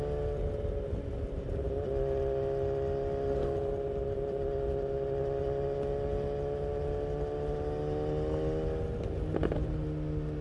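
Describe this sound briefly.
BMW S1000R inline-four engine through an Akrapovic full exhaust, heard on board while riding at fairly steady revs that sag and pick up a little.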